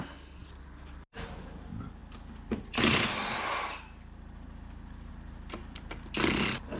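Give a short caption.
Cordless impact wrench rattling off a UTV's wheel lug nuts in two short bursts.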